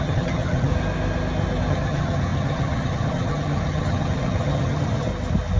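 Scania lorry's diesel engine running steadily, driving the Hiab loader crane's hydraulics, with some louder irregular noises near the end.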